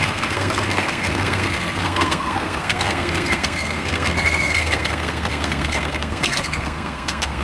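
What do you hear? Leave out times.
Miniature railway train running along the track: a steady rolling rumble with a low hum, and a faint high whine that comes and goes.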